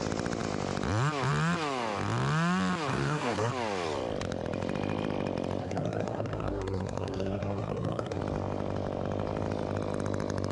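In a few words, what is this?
chainsaw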